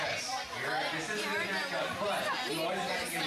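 Several voices talking and calling out over one another, with no clear words, echoing in a large hall.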